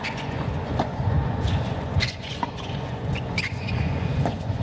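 Tennis rally on a hard court: racket strikes on the ball and its bounces, a sharp pop roughly every second, over a low steady crowd hum.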